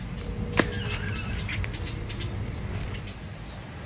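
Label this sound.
campfire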